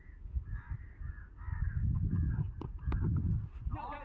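Crows cawing over and over, with wind rumbling on the microphone. A sharp crack about three seconds in.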